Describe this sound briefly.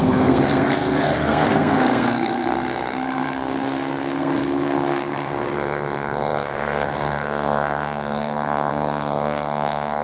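Several off-road motorcycle engines racing on sand, their pitch rising and falling as the bikes accelerate and ease off.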